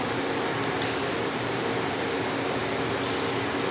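Steady low hiss of room tone, with no other distinct sound.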